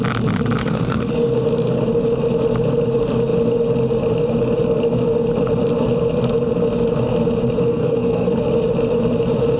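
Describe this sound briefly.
Steady rush of wind and road noise from riding at race speed, with a constant hum and a few faint ticks scattered through it.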